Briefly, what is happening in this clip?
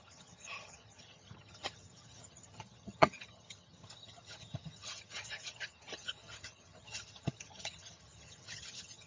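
Hand-turned bamboo rice husking mill grinding rice grain as its upper drum is swung back and forth by a wooden pole.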